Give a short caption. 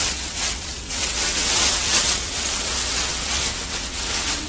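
Thin plastic shopping bag rustling and crinkling as hands dig into it and pull out a cardboard box.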